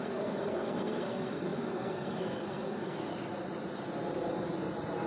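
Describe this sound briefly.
Baby chicks peeping: several bursts of quick, high, falling chirps.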